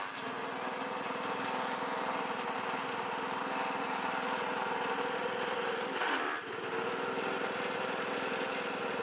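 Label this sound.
grass chopper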